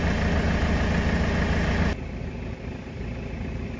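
Recovery truck's engine idling steadily. About two seconds in, the sound drops abruptly and a lower hum carries on.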